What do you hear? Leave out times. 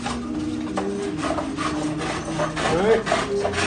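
A hand file rasping along the edge of a cello's flamed maple back in repeated strokes. He is filing because the grain changes direction here and a plane would tear it.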